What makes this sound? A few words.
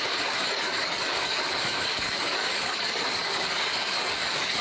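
rain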